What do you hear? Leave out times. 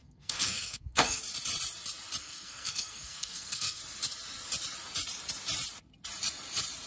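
Aerosol can of brake cleaner spraying in many short bursts, a hiss broken by brief stops between them.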